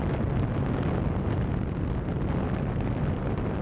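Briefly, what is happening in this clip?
Wind rushing over the microphone of a sport motorcycle at road speed, with the engine's steady hum underneath.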